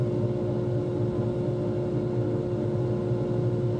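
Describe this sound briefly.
Small wood lathe running at a steady speed, its motor giving an even hum with a strong steady tone, while the resin pen blank spins on the mandrel during hand polishing.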